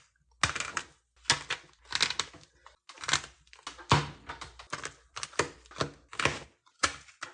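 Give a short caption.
Clear plastic perler-bead pegboards being pulled off a taped bead design.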